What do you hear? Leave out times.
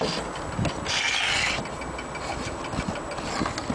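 German striking mantel clock's movement ticking steadily, under sharp knocks and clicks from the wooden case being handled.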